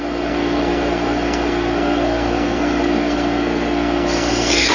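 A steady hum runs underneath. Near the end, a power drill starts up with its pitch rising, driving a screw into the door framing.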